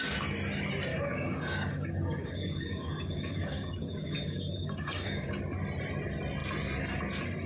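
A steel spoon stirring rice into boiling stock in an aluminium pressure cooker: a short, loud clatter and splash at the very start, then the liquid bubbling steadily over a low hum.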